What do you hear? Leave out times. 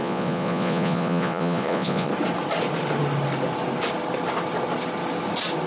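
Light clicks and taps of small embroidered brooches and price-tag stickers being handled and set down on ceramic plates, over a steady faint room hum.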